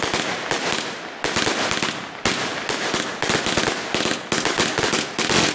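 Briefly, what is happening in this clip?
Vuurwerkmania 'Color Explosions' compound firework cake firing.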